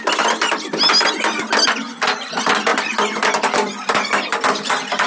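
Balloons bursting in a quick, irregular string of sharp pops, with high excited shrieks from children now and then.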